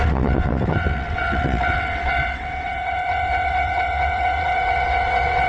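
Japanese level-crossing alarm ringing steadily with a tone pattern that pulses at first, over the low rumble of passing trains. The wheel clatter of a departing Keisei electric commuter train fades about half a second in, and the rumble of the next train begins to build near the end.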